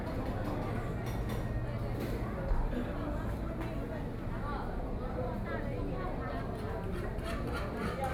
Lane, Mínshēng St, New Taipei City - Food Street
New Taipei City, Taiwan, 13 November, 17:41